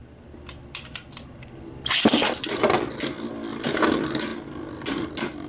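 Two Beyblade Burst spinning tops, Valkyrie Wing Accel and Kerbeus, whirring in a clear plastic stadium bowl. The first two seconds are quieter, with a few light clicks. From about two seconds in comes a steady rattle with repeated sharp plastic clacks as the tops strike each other and the stadium.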